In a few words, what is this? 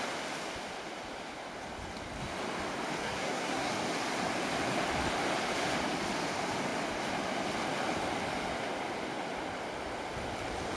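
surf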